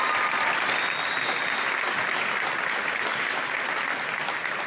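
Audience applauding, with a held high cheer near the start; the clapping then thins to a few evenly spaced claps that fade toward the end.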